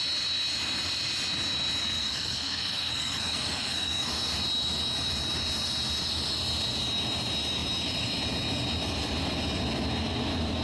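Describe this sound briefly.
A Hawker Hunter jet's Rolls-Royce Avon turbojet runs at taxi power as it rolls past: a steady high whine over a loud rushing roar. The pitch of the roar drops as the jet passes and moves away.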